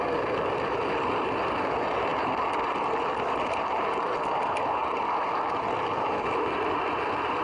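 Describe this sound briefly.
Model train running along the track, heard from a camera riding on one of its coaches: a steady rolling rumble of the wheels on the rails.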